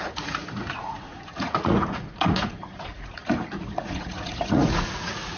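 A wet swab on a long wooden pole mopping the hot floor of a wood-fired brick oven to clear the ash before baking: water sloshing as the mop is dipped in a bucket, the pole knocking and scraping against the brick several times, and a hiss of steam as the wet cloth meets the hot hearth, strongest near the end.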